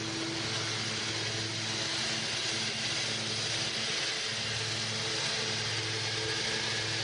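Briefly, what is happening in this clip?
2002 Exmark 52-inch Turf Tracer HP walk-behind mower's Kawasaki FH500V V-twin engine running steadily as the machine is driven across grass.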